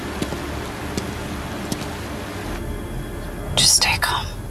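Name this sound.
car door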